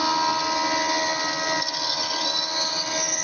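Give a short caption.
Thickness planer running, its cutterhead planing a wooden board as it is fed through: a loud, steady machine whine made of several held tones over a hiss.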